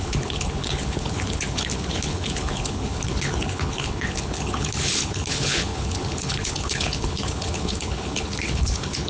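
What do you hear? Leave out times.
A cat eating wet food from a bowl: soft, scattered chewing and lapping clicks, with a faint steady hum behind.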